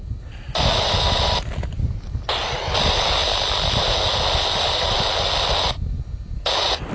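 Wind buffeting the camera microphone: a loud, rumbling rush of noise that drops out briefly twice.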